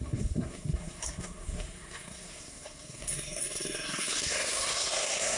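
A motorcycle passes close by. Its engine swells to a peak about four and a half seconds in, then fades. Earlier there are several low thumps.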